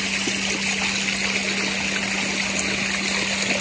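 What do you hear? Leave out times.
Water from a koi pond's waterfall, trickling and splashing steadily, with a steady low hum underneath.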